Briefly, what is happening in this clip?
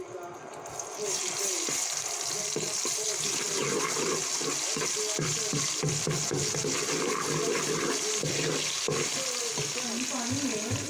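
Ginger-garlic paste frying in hot oil in a metal pot.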